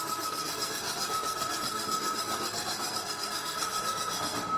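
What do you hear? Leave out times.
VTC60 CNC vertical lathe turning the inner bore of a wheel hub: the machine and cutting tool run steadily with coolant spraying on the work.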